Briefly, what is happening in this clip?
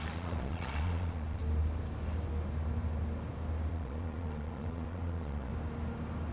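Demolition excavator's diesel engine running steadily under load while its long-reach arm tears at a masonry house wall.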